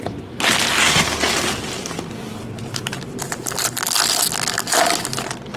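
Foil trading-card pack wrapper crinkling and tearing in the hands, in two bursts of about a second each.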